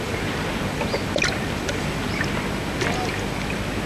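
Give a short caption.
Short water splashes and wet slaps as hands take fish out of a keepnet.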